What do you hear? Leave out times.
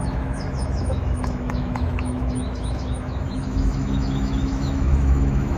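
Outdoor ambience of small birds chirping and calling repeatedly over a steady low rumble.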